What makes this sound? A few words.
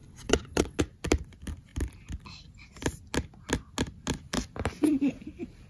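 book handling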